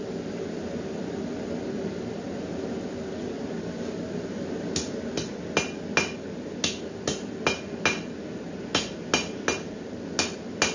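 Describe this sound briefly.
Hand hammer striking a red-hot 3/8-inch square steel bar on an anvil to straighten it.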